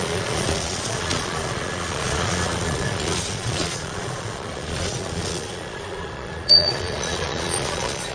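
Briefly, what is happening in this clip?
Budapest trams passing on the street: a steady rumble of wheels on the rails.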